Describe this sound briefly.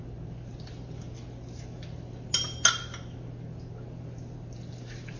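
Metal spoon clinking against a small glass bowl while scooping out dry spice rub.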